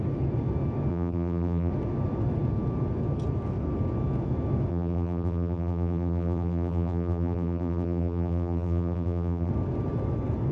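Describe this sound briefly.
Boeing 737 MAX 8 cabin noise heard beside its CFM LEAP-1B engine in flight: a steady, deep rumble of engine and airflow with a thin steady whine above it.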